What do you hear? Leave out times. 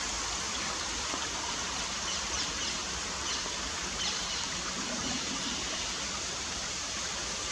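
Shallow river running steadily over a stony bed, a constant rush of water.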